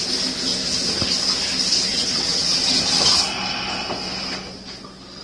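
Kitchen sink faucet running while hands are washed under it, shut off about three seconds in, with a fainter trickle dying away about a second later.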